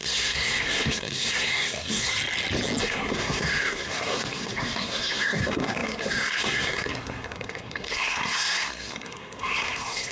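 Spinning reel being cranked by hand, its gears clicking and rattling as the line is wound in, in uneven bursts.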